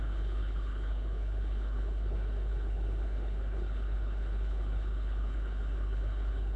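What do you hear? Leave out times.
Viper 200 motorcycle running at a steady speed, heard from the moving bike itself: a constant engine drone over a low rumble that does not rise or fall.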